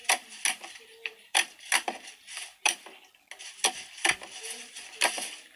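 Slime being kneaded and squeezed by hand, giving irregular sharp wet pops and clicks, about eight of them, as trapped air bursts, over a soft sticky crackling hiss.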